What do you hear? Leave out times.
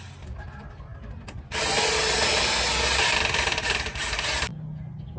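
A power tool running in three bursts.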